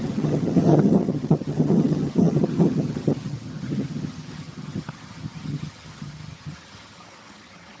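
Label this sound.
wind and skis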